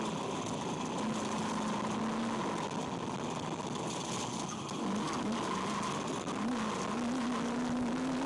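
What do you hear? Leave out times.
Sand rail dune buggy engine running hard at speed, its pitch wavering up and down with the throttle, under a loud rush of wind and ride noise.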